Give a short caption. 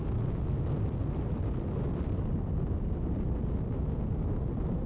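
Hero XPulse 200 motorcycle riding at a steady speed: a loud, constant rush of wind over the microphone with the single-cylinder engine's drone underneath.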